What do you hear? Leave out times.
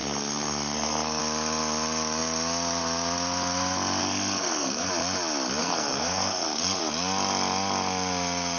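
Stihl MS 381 two-stroke chainsaw running under load while ripping lengthwise through a large red meranti log.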